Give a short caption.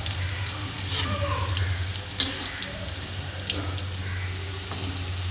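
Batter-coated mushroom pieces deep-frying in hot oil: a steady sizzle full of small crackling pops, with a metal spatula stirring through the pan now and then.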